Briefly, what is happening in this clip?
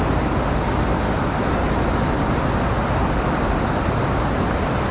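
Creek water flowing steadily in the current, a constant even rush with no breaks.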